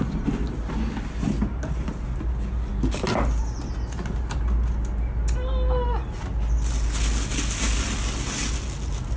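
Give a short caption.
Paper rustling and a cardboard box being handled as it is opened.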